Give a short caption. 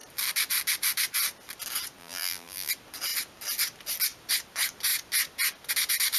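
Fine-grade sandpaper, rolled into a tight curve, sanding a small curved cutout in a piece of obeche wood by hand.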